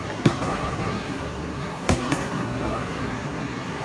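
Bowling alley noise: the steady low rolling of bowling balls on the lanes, with several sharp clacks of pins being struck, the loudest about one and a half seconds in.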